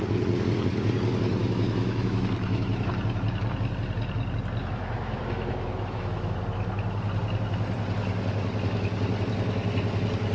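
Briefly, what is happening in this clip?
The 1969 Chevrolet El Camino's engine, a 350 small-block V8, running steadily at an even speed with no revving.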